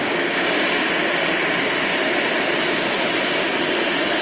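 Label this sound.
jet engine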